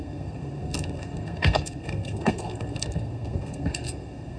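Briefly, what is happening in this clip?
Tabletop paper-crafting handling.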